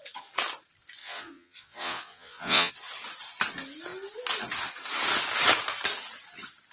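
Plastic packaging wrap crinkling and tearing as a tightly wrapped parcel is unwrapped by hand, with sharp rips and rustles that come and go. About four seconds in, a short rising whine from an animal sounds in the background.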